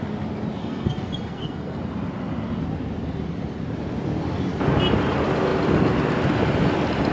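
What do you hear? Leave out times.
Busy road traffic: vehicle engines running and passing.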